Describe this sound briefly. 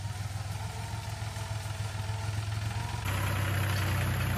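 John Deere 5300 tractor's three-cylinder diesel engine running steadily while its front-loader grapple works into shrubs, with scattered cracks and clatter from branches.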